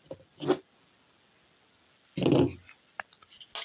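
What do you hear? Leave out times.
Folding knives being handled and set down on a tabletop: irregular clicks, taps and soft knocks with short pauses between.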